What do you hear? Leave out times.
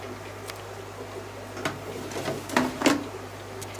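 A steady low hum.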